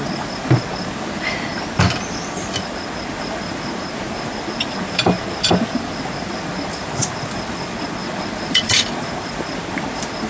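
A cricket chirping steadily in a fast pulsing trill, with a handful of sharp knocks and clinks of crockery, a cup and a bottle being handled on a table, the loudest about two seconds in and a double one near the end.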